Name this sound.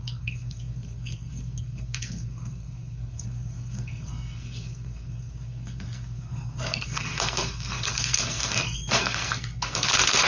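plastic wrapper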